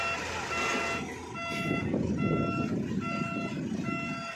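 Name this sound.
wheel loader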